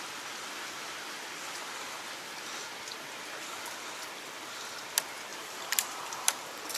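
Steady hiss of a small stream running over rocks, with a few sharp clicks near the end.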